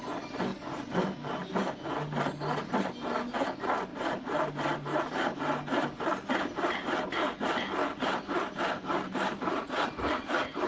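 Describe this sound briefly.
Hand sawing with a wooden-framed bow saw.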